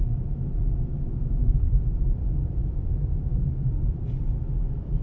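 Steady low rumble of a car driving at road speed: tyre and engine noise.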